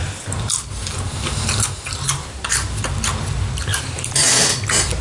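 Crunchy potato chips being chewed, with scattered sharp crackles and a louder noisy rush about four and a half seconds in.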